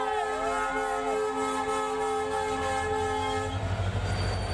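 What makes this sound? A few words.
diesel locomotive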